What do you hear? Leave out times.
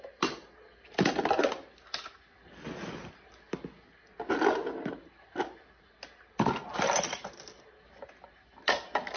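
Miniature plastic toy wheelie bins being handled, tipped and set down on a tile floor, with small trash such as bottle caps and bits of packaging clattering into a plastic wastebasket.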